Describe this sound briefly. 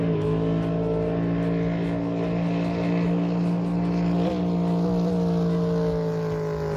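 Race jet boat's engine at full throttle on a run.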